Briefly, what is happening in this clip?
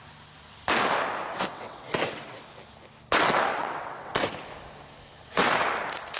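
Two handheld Roman candles firing together.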